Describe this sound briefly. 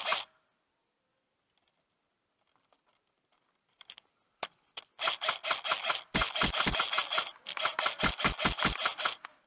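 Airsoft electric gun firing on full auto.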